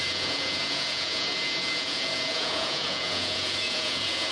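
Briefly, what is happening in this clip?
Linax K-30ENV electric concrete floor grinder running steadily, its rotating head grinding the concrete floor, together with the rush of its dust-collector vacuum. A steady high whine runs through the noise.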